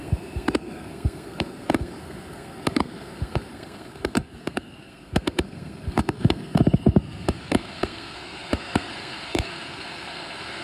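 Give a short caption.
Fireworks bursting over the sea in a rapid barrage of sharp bangs, some in quick clusters, with a few short falling whistles among them.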